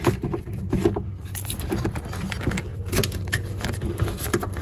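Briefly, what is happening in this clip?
Irregular rustling and small clicks of wires and plastic connectors being handled and pulled through a golf cart's wiring harness.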